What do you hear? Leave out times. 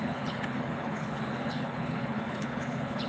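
A steady low machine hum, like a nearby engine running.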